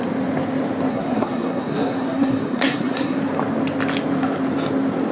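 Close-up eating sounds: soft cream cake being bitten and chewed with wet, squishy mouth noises and a few sharp clicks, over a steady low hum.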